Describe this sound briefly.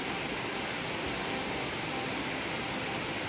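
Steady rushing noise with no clear pitch or rhythm.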